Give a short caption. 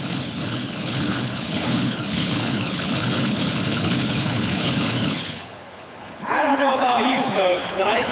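Modified pulling tractor engines running loud.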